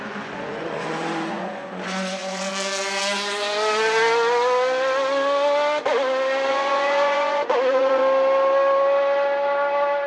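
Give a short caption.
Zytek V8 race engine of the MG-AR1 Furore hillclimb car running on track, its pitch falling and rising as it laps.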